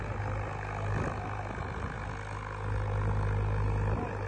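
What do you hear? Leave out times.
Diesel tractor engine running steadily under load while pulling a disc harrow through dry soil.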